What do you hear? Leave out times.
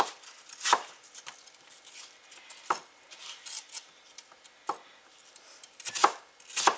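Chef's knife chopping peeled apple into cubes on a wooden cutting board.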